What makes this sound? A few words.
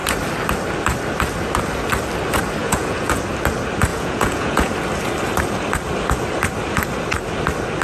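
hammer heads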